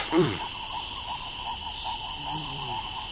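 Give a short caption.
Night ambience of insects, crickets chirping steadily.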